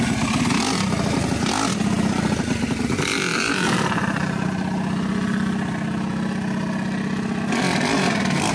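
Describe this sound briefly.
Small-block minibike engines running at speed with a steady drone.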